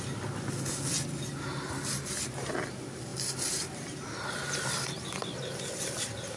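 Small clicks and soft rustling of shallots being peeled and trimmed against a floor-mounted cutting blade, with a bird chirping in a quick run near the end.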